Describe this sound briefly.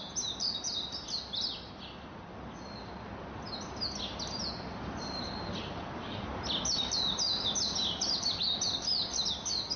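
Birdsong.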